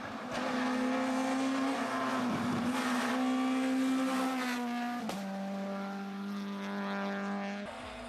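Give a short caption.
Citroen Saxo VTS hillclimb race car's four-cylinder engine pulling hard at high revs as it climbs. The pitch rises through each gear and drops at every shift or lift for a bend, over several separate passes.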